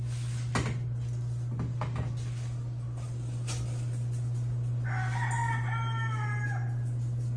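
A rooster crowing once, a call of about two seconds, over a steady low hum, with a few sharp knocks before it.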